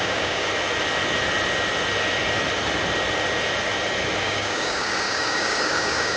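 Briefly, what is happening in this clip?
Panasonic hair dryer blowing steadily on hair, a constant rush of air with a thin high whine.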